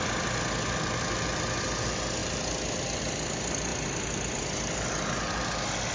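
Wood-Mizer portable sawmill's engine running steadily, with a low throbbing rumble under an even mechanical noise.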